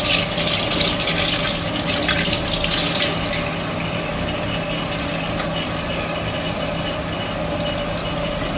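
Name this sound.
water tap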